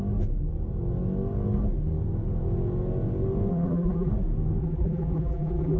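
Mercedes-AMG A35's turbocharged four-cylinder engine at full throttle after a launch-control start, rising in pitch through the gears. There are quick upshifts about one, two and nearly four and a half seconds in.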